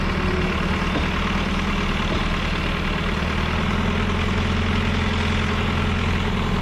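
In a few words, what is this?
engine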